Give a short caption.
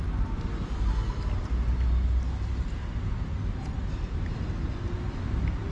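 Steady low rumble of street traffic. Over it come a few faint wet clicks of a cat chewing and lapping canned pâté cat food close by.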